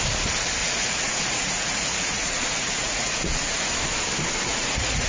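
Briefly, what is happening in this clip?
Torrential rain pouring down in a steady, dense hiss.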